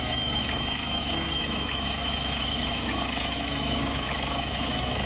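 Borewell drilling rig running steadily, drilling with a steady high whine and faint clicks at an even pace while compressed air blows rock dust out of the bore.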